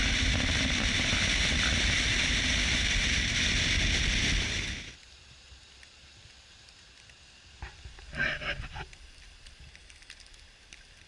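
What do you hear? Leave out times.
A vehicle driving on a road.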